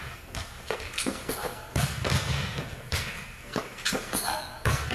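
Volleyball hitting drill in a large, echoing gym: sharp smacks of the ball being struck and bouncing off the floor, with the two loudest about two and five seconds in, between lighter knocks.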